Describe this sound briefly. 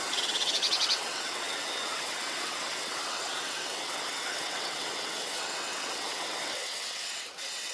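Steady outdoor background hiss.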